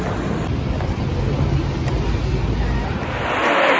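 Outdoor city street noise: a steady low rumble of traffic with wind on the microphone, turning into a brighter hiss about three seconds in.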